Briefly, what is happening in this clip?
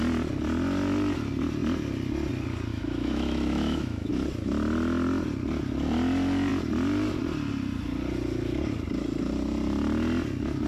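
Yamaha Raptor 660 sport quad's single-cylinder four-stroke engine under way.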